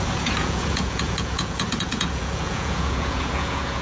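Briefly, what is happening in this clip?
A car on the move: a steady low engine and road rumble, with scattered light clicks and rattles.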